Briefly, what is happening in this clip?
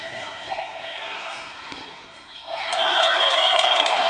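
Floorball game in a sports hall: sharp clicks of sticks and the plastic ball on the court and players' shouts.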